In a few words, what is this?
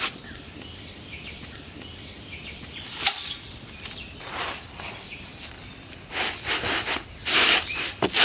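hand fan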